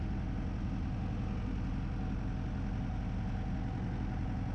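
Renault 651 tractor engine running steadily, heard from inside the cab as the tractor pulls a roller across a field.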